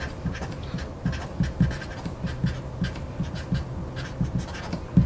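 Marker pen writing on paper: a quick run of faint, short scratching strokes.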